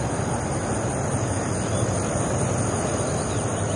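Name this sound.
insects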